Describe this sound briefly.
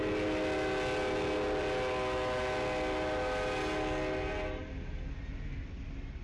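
Diesel freight locomotive's air horn sounding a steady multi-note chord.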